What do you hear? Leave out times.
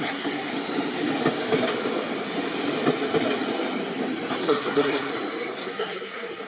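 A train passing, its wheels clattering with many sharp clicks over the track.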